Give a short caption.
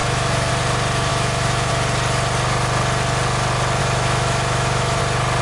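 Kohler engine of a Toro LX460 lawn tractor running steadily at a constant speed.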